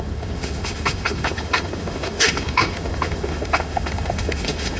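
Barbary macaques making scattered short clicking sounds, with two louder calls a little past the middle.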